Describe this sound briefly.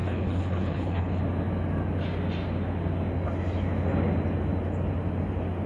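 Steady low mechanical hum over rumbling background noise.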